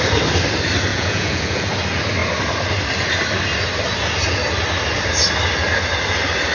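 Florida East Coast Railway intermodal freight train's double-stack well cars rolling past: a steady low rumble of steel wheels on rail, with a brief high squeal about five and a half seconds in.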